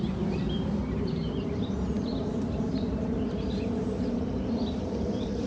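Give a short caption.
Birds chirping outdoors, many short calls throughout, over a steady low background rumble.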